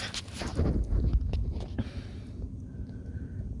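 Scuffling and shifting on gravel with handling noise on the handheld microphone: soft low thumps about a second in and a scatter of small clicks.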